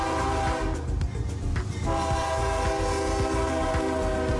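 CSX diesel locomotive's air horn blowing at close range: a chord that stops about a second in, then a longer blast starting about two seconds in, over the low rumble of the passing locomotive and its wheels.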